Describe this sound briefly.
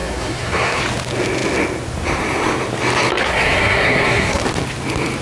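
A man breathing hard and straining as he lifts a heavy loaded fridge slide on a hanging scale: sharp breaths and strained, breathy noises.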